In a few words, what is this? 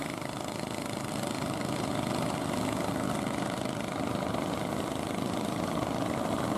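boat engine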